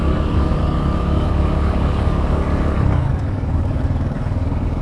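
Honda Pop 110i's single-cylinder four-stroke engine running while riding, holding a steady note, then its pitch drops about three seconds in as the revs fall.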